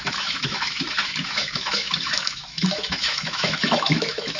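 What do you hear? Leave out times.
Windshield washer fluid poured from a jug into a plastic bucket.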